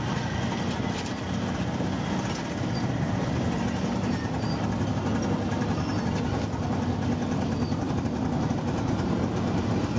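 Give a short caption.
Auto rickshaw's small engine running steadily on the move, heard from inside its open-sided cabin, with road noise and the sound of trucks alongside. Its pitch rises and falls with speed in places.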